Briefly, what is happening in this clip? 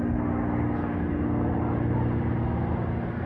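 Propeller airplane climbing out after takeoff.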